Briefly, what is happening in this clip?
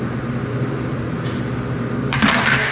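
A long box level being shifted against steel pipe, making a few separate light knocks over a steady low hum.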